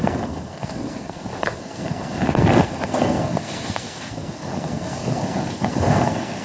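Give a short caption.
Lecture-room background while students write: soft scattered rustling of paper and movement, with a few light clicks and knocks here and there.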